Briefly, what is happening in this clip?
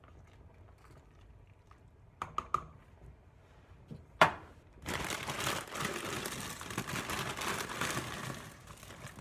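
Plastic bag of dried egg noodles crinkling as the noodles are shaken into a pot of broth, in two long stretches.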